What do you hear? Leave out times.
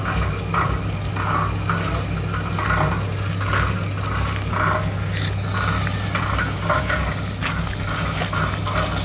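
Water running from a garden hose and splashing onto a concrete mixer and a metal wheelbarrow over a steady low machine hum.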